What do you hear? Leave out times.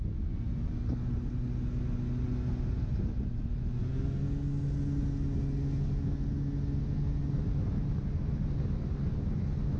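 Small scooter engine running at a steady speed while riding.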